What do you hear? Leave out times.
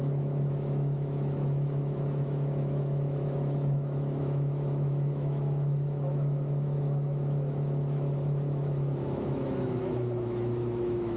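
Outboard motor of a fast passenger boat running at speed, a steady engine drone over rushing water and wake noise.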